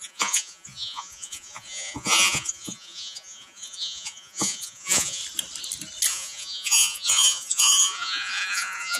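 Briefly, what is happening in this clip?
Metal spoon clinking and scraping against plates in short, irregular clicks during a meal.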